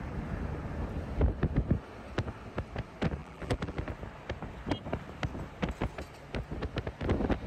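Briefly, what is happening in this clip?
Road and wind noise inside a moving car, with wind buffeting the microphone in a dense low rumble.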